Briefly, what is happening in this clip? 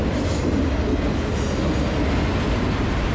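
Freight train of autorack cars rolling past a grade crossing: a loud, steady rumble of steel wheels on rail, with short high-pitched wheel squeals now and then.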